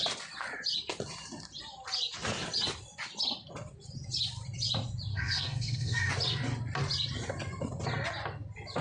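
Small birds chirping over and over, short high calls and a few quick downward sweeps, mixed with scattered sharp clicks and a faint low hum through the middle.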